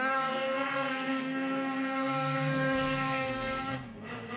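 Two-stroke mountain snowmobile engine revved up and held at high, steady revs under hard throttle as the sled climbs a steep snow slope. The revs drop off about four seconds in.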